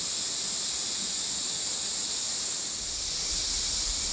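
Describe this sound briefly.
Steady high-pitched chorus of forest insects, an even hiss that shifts slightly a few times.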